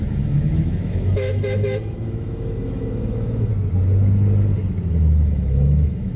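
Trial truck's diesel engine running under load, revving up and down as it climbs, with three quick horn toots about a second in.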